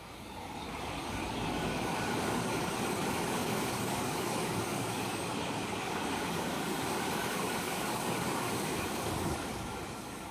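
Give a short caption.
Meitetsu 2000 series μSKY electric limited express train running through a station without stopping: wheels and cars running over the rails.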